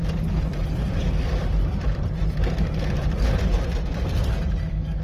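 Vehicle engine and road noise heard from inside the cabin while driving, a steady low drone.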